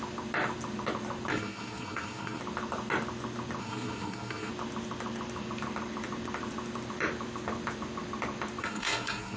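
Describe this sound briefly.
Sharp, irregular pops of hydrogen-oxygen gas from a homemade electrolysis cell igniting at the tip of its hose.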